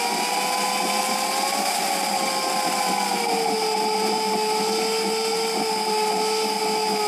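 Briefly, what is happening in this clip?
High-pitched engine whine from a moving vehicle.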